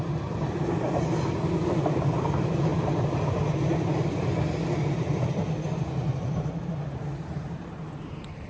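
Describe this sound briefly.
A red regional passenger train passing on its track.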